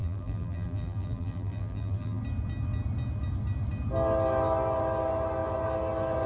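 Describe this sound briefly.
Approaching Norfolk Southern diesel freight locomotive sounding its air horn in the grade-crossing pattern.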